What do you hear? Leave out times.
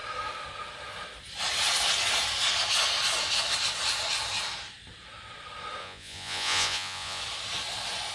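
A person breathing slowly close to the microphone.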